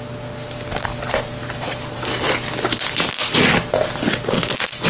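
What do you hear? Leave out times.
Hands kneading, stretching and folding a fluffy slime with eyeshadow mixed in, giving sticky crackles and clicks.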